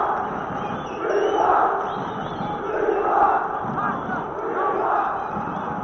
Serra Dourada, Jogo do Vila Nova F.C.
Jogo do Vila Nova pela Serie B de 2009